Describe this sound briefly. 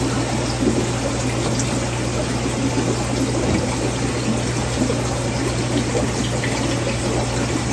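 Aquarium water running and bubbling steadily, with a steady low hum from the tank's equipment underneath.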